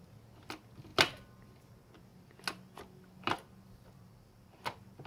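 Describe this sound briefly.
Sharp, irregular clicks and clunks of a manual gearbox's cable-operated shift linkage as the gear lever is worked, its selector levers snapping from gear to gear.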